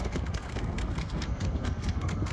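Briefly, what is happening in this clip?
Harness horses pulling sulkies at racing pace, their hooves clattering fast and unevenly on the road, several horses at once. A steady low rumble runs underneath.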